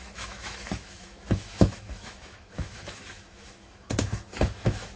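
Wire whisk stirring a dry flour mixture in a metal mixing bowl, scraping with irregular knocks against the bowl's side, the sharpest a little under two seconds in and several in quick succession near the end.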